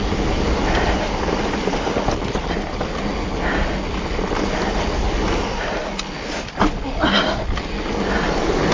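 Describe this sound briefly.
Mountain bike riding down a dirt trail.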